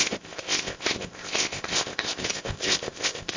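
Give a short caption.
Hands squeezing, stretching and folding thick foamy slime, making a dense, even run of sharp crackling pops as air pockets burst.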